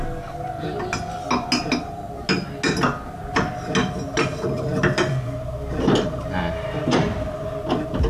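Irregular metallic clicks and clinks of a wrench working the nut of a car's front stabilizer link, metal tool knocking against the suspension parts.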